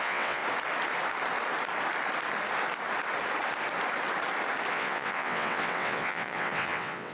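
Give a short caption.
Audience clapping in a hall.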